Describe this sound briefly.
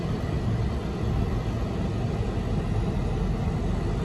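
Road and engine noise heard from inside the cabin of a moving car: a steady low rumble.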